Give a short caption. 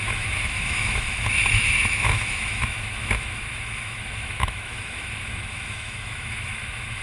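Wind buffeting a body-mounted camera's microphone during a parachute descent under an open canopy.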